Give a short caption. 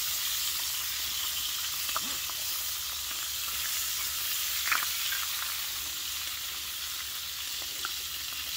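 Smoked back bacon frying in a pan over a wood fire: a steady sizzle with scattered small pops.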